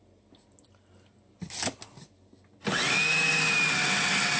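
Electric food processor switched on about two and a half seconds in and running steadily, mixing a thick cake batter. Its motor has a high whine that dips slightly in pitch just after starting, then holds steady.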